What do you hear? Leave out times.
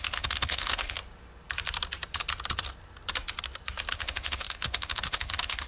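Computer keyboard typing.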